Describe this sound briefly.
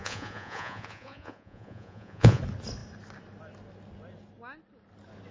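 Table tennis rally.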